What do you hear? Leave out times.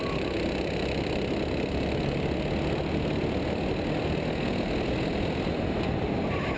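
Racing go-kart engine running hard through a race lap, heard from the driver's helmet camera, mixed with a steady rush of wind.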